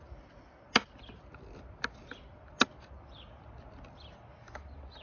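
Three sharp plastic clicks, spaced about a second and then about three-quarters of a second apart, with the first and last loudest. They come from the yellow mode-selector switch of a Radiodetection C.A.T4 cable locator being clicked between settings.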